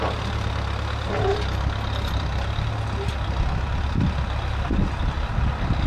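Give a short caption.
Tractor-loader-backhoe engine running steadily under load as the front loader bucket pushes and grades dirt.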